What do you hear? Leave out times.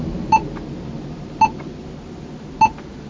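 Key-press beeps from a Joying 10.1-inch Android car head unit as its touchscreen is tapped: nine short, high beeps at uneven intervals, over a faint low rumble.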